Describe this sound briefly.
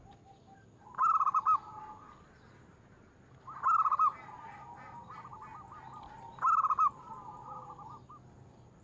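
Zebra dove cooing.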